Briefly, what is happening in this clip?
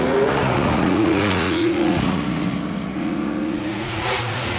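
Historic rally cars, among them a Ford Escort Mk2 and a Porsche 911, driven flat out one after another: engines revving hard, the pitch falling on lifts and gear changes and climbing again as they accelerate away.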